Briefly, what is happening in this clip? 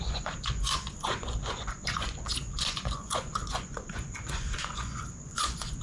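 Close-miked eating: wet chewing and lip-smacking of rice and curry, with fingers squishing and mixing rice on a banana leaf, in a dense run of irregular sharp smacks and clicks.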